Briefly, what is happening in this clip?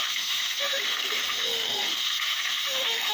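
Hot oil sizzling and crackling steadily in a steel wok as whole Asian sea bass deep-fry.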